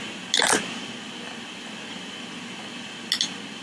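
Computer mouse button clicking: a sharp press-and-release pair about three seconds in, picking the first point of a linear dimension. There is also a brief double knock a little over half a second in, over near-silent room tone.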